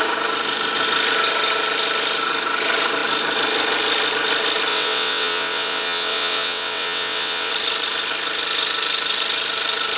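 Scroll saw running steadily, its small 2/0 blade stroking rapidly as it cuts slowly through a stack of three layers of 1/8-inch plywood.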